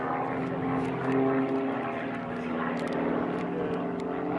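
Propeller aircraft engines droning overhead, holding steady with slight drifts in pitch as the planes fly their display.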